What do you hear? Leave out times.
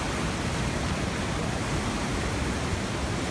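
River in full flood, fast brown floodwater rushing and churning in a steady, unbroken noise.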